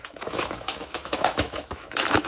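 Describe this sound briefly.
Plastic snack packets crinkling and rustling as they are handled, in irregular bursts.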